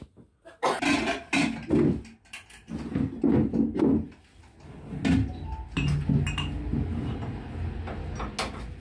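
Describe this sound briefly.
Dishes, cups and pots knocking and clattering as they are handled, in a string of short, sharp strikes.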